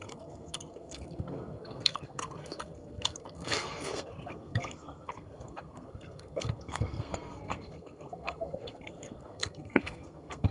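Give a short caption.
Wet squelching of fingers kneading rice into curry gravy on a plate, with chewing and lip smacks, a series of irregular small wet clicks throughout.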